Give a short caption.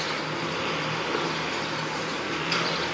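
Construction-site hammering.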